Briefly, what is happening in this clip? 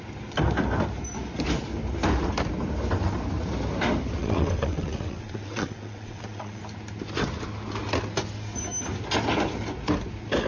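Rear-loading garbage truck's engine idling with a steady low hum while trash carts are tipped into the hopper by hand: repeated bangs and knocks of the plastic carts against the hopper and trash dropping in.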